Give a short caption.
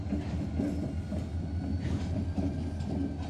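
Freight train of autorack cars rolling past, its wheels clacking over rail joints in a continuous rumble.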